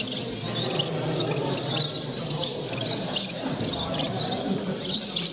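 Many caged zebra and Bengalese finches chirping in short, quick calls throughout, over the background chatter of many people talking.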